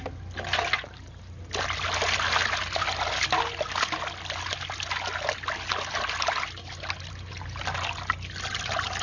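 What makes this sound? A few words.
water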